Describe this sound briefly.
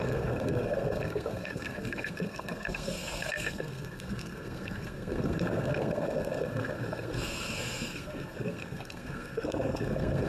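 A scuba diver breathing through a regulator underwater.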